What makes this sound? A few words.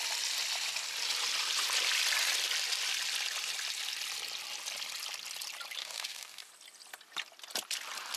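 water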